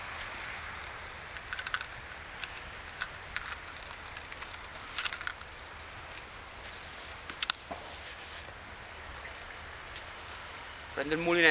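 Scattered light clicks and taps as the sections of a carbon surfcasting rod are drawn out and seated, over a steady background hiss.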